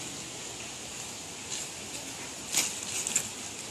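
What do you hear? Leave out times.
Footsteps crunching through dry fallen leaves on a grass lawn.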